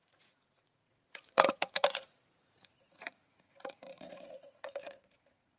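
Plastic jar knocking and scraping on concrete and gravel as a gray langur handles it. A quick cluster of sharp knocks comes about one and a half seconds in, then scattered taps and a short scraping rattle.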